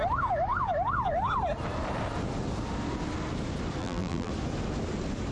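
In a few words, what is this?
siren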